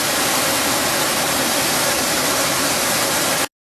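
Rushing water of a small waterfall pouring over rock ledges into a river pool: a steady, full hiss that cuts off suddenly near the end.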